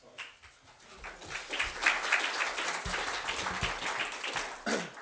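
Audience applauding. The clapping builds about half a second in, holds for about four seconds, then dies away and drops out abruptly near the end.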